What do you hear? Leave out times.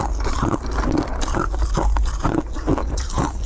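Close-miked chewing and biting of hard round ice pieces.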